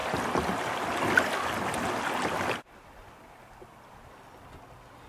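Shallow river rapids rushing over stones, a steady loud wash of water that cuts off abruptly about two and a half seconds in. After the cut only a faint, steady hush remains.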